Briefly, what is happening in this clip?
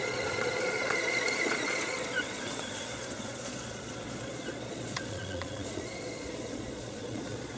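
Electric motor and gearbox of a radio-controlled scale crawler whining as it climbs.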